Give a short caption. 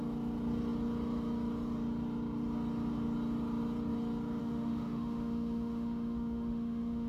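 Ford F-350 Super Duty's Triton gasoline engine held against the rev limiter, a loud, continuous high-revving drone that stays at one pitch throughout.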